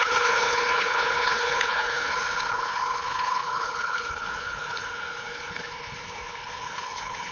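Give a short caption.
Belt-driven electric motor running a tubewell water pump, a steady hum with several held tones, the pump just primed and delivering water.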